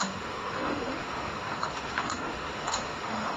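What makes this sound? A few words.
computer mouse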